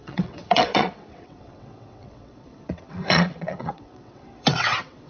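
A metal utensil clinking and scraping against a metal cooking pot and bowls as pasta is served out: a pair of sharp clinks about a second in, another around three and a half seconds in, and a last one near five seconds.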